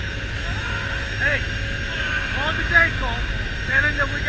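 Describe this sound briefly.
Steady, loud drone of a C-130J's four turboprop engines heard from inside the cargo hold in flight, with a deep rumble under a cluster of steady propeller tones. Crew voices talk and shout over it.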